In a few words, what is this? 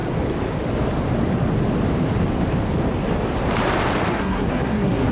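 ocean waves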